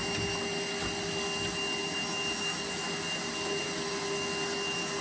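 Shop vacuum running steadily with a constant motor whine, its hose sucking up dust and debris from the floor.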